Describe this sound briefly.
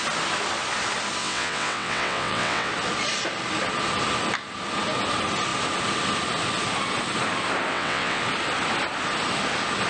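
L&M package saw cutting through a stacked bundle of lumber as it feeds along the conveyor.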